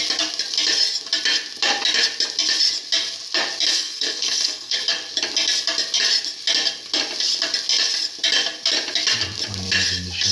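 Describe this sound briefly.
Sliced onions and shallots sizzling in hot oil in a stainless steel pan while being stirred.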